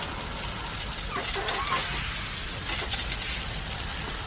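A burning timber shed: the wood crackles and pops over the steady rush of the flames.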